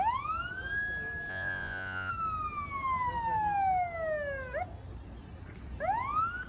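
A siren sweeping up in pitch in about a second, holding briefly, then sliding slowly down over several seconds. Near the end it sweeps up quickly twice more.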